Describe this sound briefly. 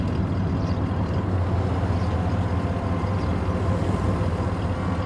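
Steady low rumble of an idling car engine, even and unchanging.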